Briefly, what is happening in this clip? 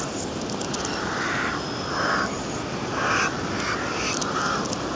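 Woodland birds calling.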